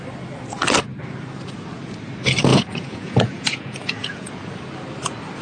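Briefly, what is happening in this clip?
Sharp knocks and clicks from the phone being handled and bumped against its microphone.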